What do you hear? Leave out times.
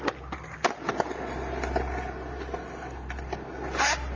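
Skateboard wheels rolling over pavement with a steady low rumble.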